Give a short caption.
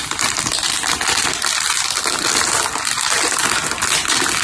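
Clear plastic poly bag crinkling as hands handle it and work it open, a dense run of small crackles.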